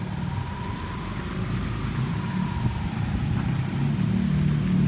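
Motor vehicle engine running with road noise, a steady low rumble that grows a little louder near the end.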